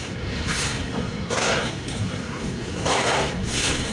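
Cloth rubbing and scraping over a stainless-steel gas stove as it is wiped clean: four brief swishes, the loudest about one and a half seconds in.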